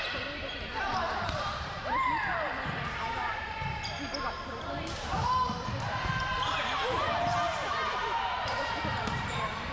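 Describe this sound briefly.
Volleyball rally in a gymnasium: the ball being struck by hands and arms at intervals, among the continuous voices of players and spectators.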